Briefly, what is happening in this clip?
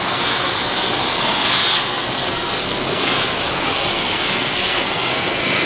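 Boeing 737's twin turbofan engines running at taxi power as the jet rolls along the apron: a steady jet noise with a thin high whine.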